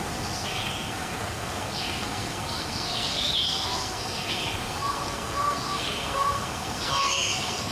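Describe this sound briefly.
Wild songbirds chirping with short, repeated high notes.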